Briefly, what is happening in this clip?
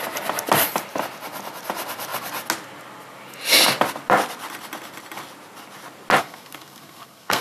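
Oil pastel rubbed and scratched on paper in short, irregular strokes, grey worked over black to blend the dark tones.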